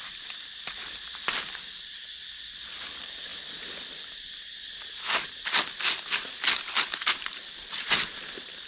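A steady high-pitched insect chorus. A single crackle comes about one and a half seconds in, then a quick run of about a dozen crackling rustles in the forest-floor litter near the end.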